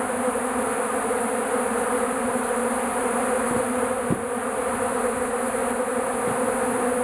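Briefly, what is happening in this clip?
Steady buzzing of a large crowd of honeybees swarming over melted beeswax and leftover honey.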